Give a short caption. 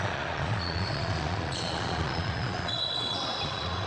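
Basketball game play in a large hall: a ball bouncing on the court and several short, high sneaker squeaks from players' shoes.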